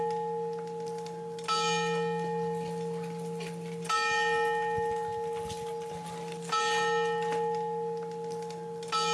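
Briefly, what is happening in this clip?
Church tower clock striking the hour on a bell.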